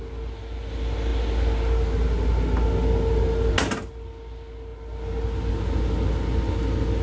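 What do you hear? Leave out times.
Steady low rumble and hum inside an M7 electric railcar, with a few knocks.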